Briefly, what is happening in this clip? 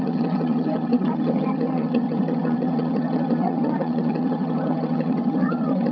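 Tractor engine running steadily under load with a fast, even chug, and people's voices and a laugh over it.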